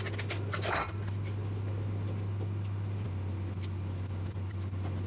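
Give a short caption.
Kitchen clatter: plates, a glass bowl and cutlery knocked and set down in short clusters of clinks and knocks.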